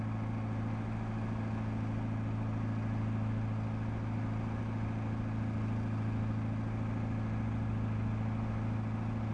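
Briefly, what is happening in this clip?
Cummins six-cylinder turbo diesel engine of a 1967 Bucyrus-Erie 45C truck crane running at a steady speed while the boom is raised and telescoped out, with a steady low drone.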